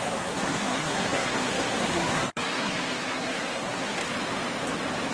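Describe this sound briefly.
Steady rushing noise of wind on the microphone, with no distinct events.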